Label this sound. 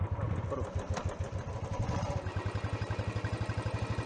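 motorcycle engine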